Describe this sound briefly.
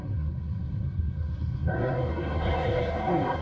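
Multi-chime air horn on the lead diesel locomotive of an approaching CSX freight train sounding a run of horn salutes: a short blast, two long blasts.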